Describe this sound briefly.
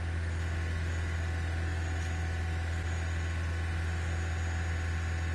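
Toyota Camry Hybrid's 2.5-litre four-cylinder engine (A25A-FXS) running steadily in maintenance mode, held at speed with the accelerator pressed to the floor to circulate and bleed the coolant. It is heard from inside the cabin as a constant low hum.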